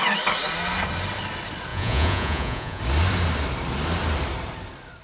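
An engine starting up, then revved twice before fading out.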